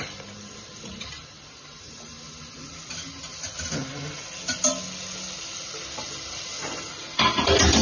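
A spoon stirring butter melting and sizzling in a stainless-steel saucepan on a gas burner, with light clicks and scrapes of the spoon against the pan. Near the end comes a loud rustling burst as the camera is moved close to the microphone.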